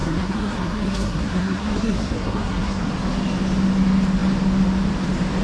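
A steady low mechanical hum at one unchanging pitch, a little louder about four seconds in, over a light outdoor noise haze.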